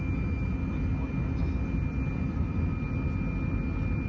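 Airbus A319's CFM56 jet engines heard inside the cabin over the wing as the aircraft rolls along the ground: a loud, steady rumble with a thin, steady high whine over it.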